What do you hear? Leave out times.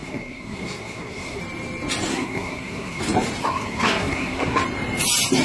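Hot-forged steel train-wheel blank and steel tongs and bars clanking and scraping against each other and on steel plates, with sharp metallic knocks.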